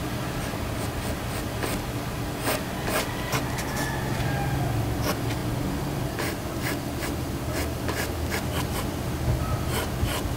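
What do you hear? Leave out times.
Graphite pencil drawing on paper: a run of short, scratchy sketching strokes as the outline of a face and its guidelines are laid down.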